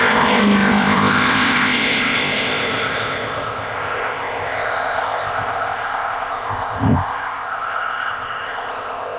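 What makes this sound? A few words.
snowmobile engine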